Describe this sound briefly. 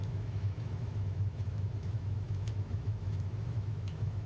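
A woman whispering softly in short spells, with a few brief rustles of cards or paper, over a steady low hum.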